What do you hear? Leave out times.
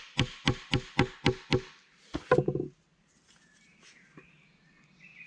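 Hammer driving a wooden peg into a hole bored in a dry oak log.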